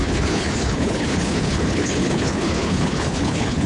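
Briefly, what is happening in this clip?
Freight train cars of hoppers, boxcars and tank cars rolling past close by: a steady, loud rumble of steel wheels on the rails, with clickety-clack over the rail joints.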